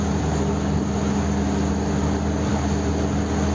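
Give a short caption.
Truck engine running steadily with road noise inside the cab while driving at a constant speed.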